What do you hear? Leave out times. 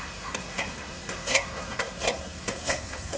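Knocks and scuffs of someone climbing down off a roof.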